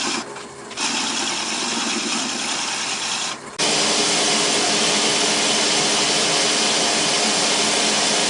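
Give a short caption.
Wood lathe spinning a wooden workpiece while a drill bit in a hand-held chuck bar bores into it.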